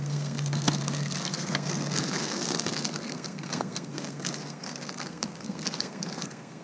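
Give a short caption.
Thin plastic bag crinkling and rustling in dense crackly bursts as it is wrapped over a motorcycle's open carburetor air intake.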